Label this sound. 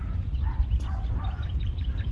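golf club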